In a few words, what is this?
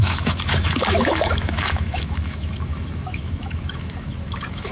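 water splash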